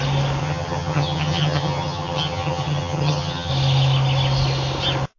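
Rural outdoor ambience: faint scattered bird chirps over a steady low hum. The sound drops out briefly near the end.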